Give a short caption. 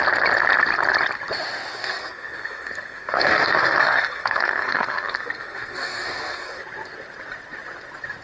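Scuba diver breathing through a regulator underwater: a short high hiss on each inhale.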